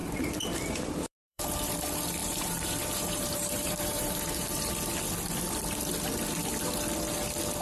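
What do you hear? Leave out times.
Water splashing and trickling steadily from a tiered garden fountain.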